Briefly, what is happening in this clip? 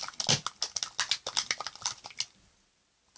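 Clicky slime being squeezed and worked by hand in a plastic tub, trapped air popping as soft clicks.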